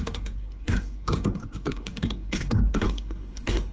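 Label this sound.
keyboard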